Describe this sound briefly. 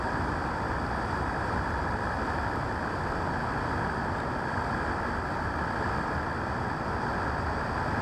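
Motor and propeller of a radio-controlled P-51D Mustang model in flight, with the rush of air, heard from inside the cockpit: a steady howling noise with a faint steady whine running through it.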